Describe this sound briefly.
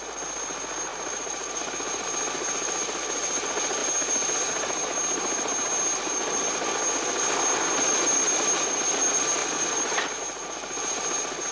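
Helicopter in flight.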